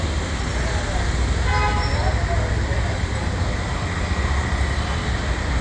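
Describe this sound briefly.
Street ambience: a steady low traffic rumble with voices in the background and a couple of short car-horn toots.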